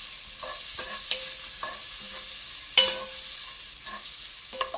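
Sliced onions sizzling steadily in olive oil in a cast iron pot as they soften, stirred with a wooden spoon that scrapes and knocks against the pan several times, most sharply about three seconds in.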